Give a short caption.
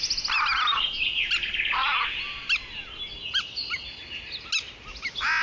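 Several songbirds singing and chirping together in busy bursts, with short lulls between.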